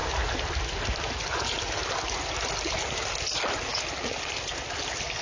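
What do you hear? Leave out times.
Shallow river water flowing and trickling steadily.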